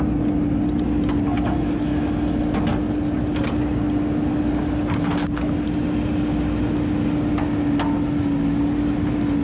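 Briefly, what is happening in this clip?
JCB backhoe loader's diesel engine running steadily under load with an even drone as the backhoe digs.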